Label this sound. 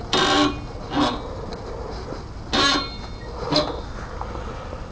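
lever mechanism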